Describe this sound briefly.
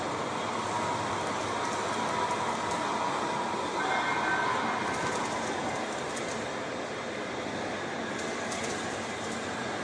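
Steady machinery running noise in a factory hall that builds metal-sheet roll forming machines, with a few brief sharper sounds on top.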